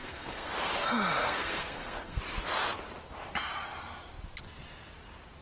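A person breathing heavily close to the microphone, with soft swishes of fabric, while settling under a blanket in a hammock; a single small click about two-thirds of the way through.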